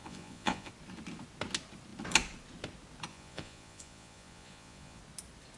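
Hand screwdriver driving small screws into a phone-mount bracket: irregular light clicks and ticks, busiest in the first half, with one sharper click about two seconds in.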